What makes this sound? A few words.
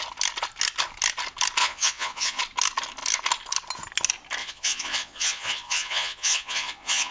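ratchet driver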